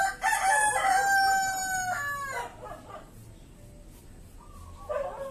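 A rooster crowing: one long crow of about two and a half seconds that drops in pitch at its end, followed about five seconds in by a second, fainter pitched call.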